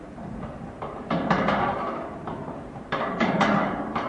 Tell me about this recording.
Walking home late at night there was just enough breeze to catch the rotatable metal KEYS CUT sign to set it spinning in motion. Using my small TASCAM DR100 and a home made wind sock and putting the microphone very close to the base and side of the sign made this recording.